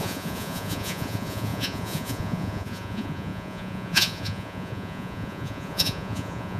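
A metal wire ladle clinks sharply against a stainless steel pot of boiling cabbage leaves, twice, about three and a half and five and a half seconds in, with lighter scraping clicks between, over a steady low hum.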